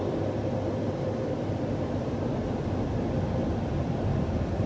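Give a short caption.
WashWorld Razor touch-free car wash running, heard from inside the car.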